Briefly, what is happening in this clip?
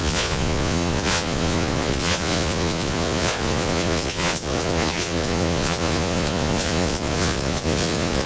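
Wood campfire crackling, with a steady hiss and frequent sharp pops and snaps.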